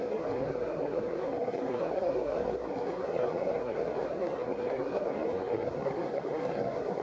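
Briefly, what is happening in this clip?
Steady in-flight noise of a Raptor 1600 FPV model airplane, heard through the GoPro Hero 3 mounted on the plane: an even, muffled noise of airflow and the plane's electric drive, with no change in pitch or level.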